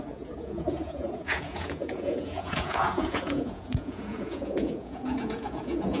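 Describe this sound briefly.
Domestic pigeons cooing softly.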